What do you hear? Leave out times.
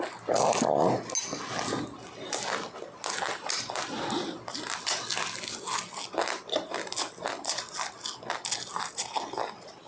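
Close-up eating: sesame seeds with passionfruit crunched and chewed, a steady stream of small crisp crackles.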